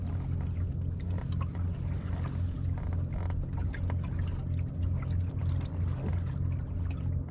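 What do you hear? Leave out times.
Water sloshing along the hull of a small wooden sailing dinghy under way, over a steady low rumble.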